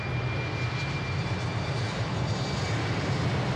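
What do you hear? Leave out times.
Embraer E-Jet regional jet's General Electric CF34 turbofans running: a loud rumble and roar with a steady high whine over it, growing gradually louder as the aircraft comes closer.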